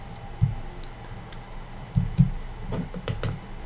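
Scattered clicks of a computer keyboard and mouse, a handful of separate keystrokes spread over a few seconds, with a few soft low thumps among them.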